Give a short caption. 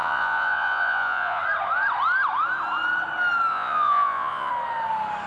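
Emergency vehicle siren sounding loudly.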